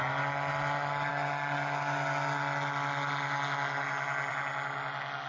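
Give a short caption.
Paramotor engines and propellers throttling up to full power for foot-launched take-offs.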